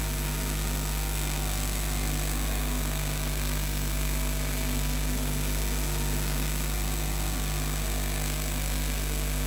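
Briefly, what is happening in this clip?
Steady electrical mains hum: a low hum with a ladder of overtones above it and a faint hiss, unchanging throughout.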